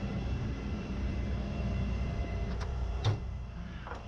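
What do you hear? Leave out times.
Heavy-duty tow truck's diesel engine running steadily.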